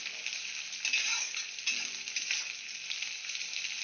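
Chopped onion, green chillies and garlic sizzling in hot oil in a kadhai, with a metal spatula scraping and knocking against the pan as they are stirred and fried. Short clicks from the spatula come several times through a steady sizzle.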